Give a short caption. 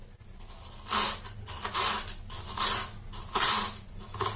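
Kitchen knife slicing through a red onion on a wooden cutting board.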